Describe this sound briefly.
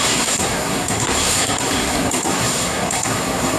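Computer mouse button clicked repeatedly.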